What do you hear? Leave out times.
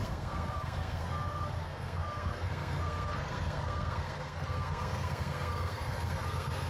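Shantui crawler bulldozer's diesel engine running steadily under load.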